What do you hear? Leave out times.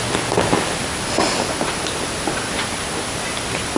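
A cat clawing and batting at suede boots on carpet: scattered short scratches and taps.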